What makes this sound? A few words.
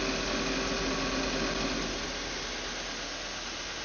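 belt sander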